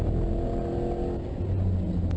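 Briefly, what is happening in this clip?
2009 Ford Mustang GT's 4.6-litre V8 engine at full throttle on track, heard from inside the cabin, its pitch climbing repeatedly as the car accelerates and falling back between pulls.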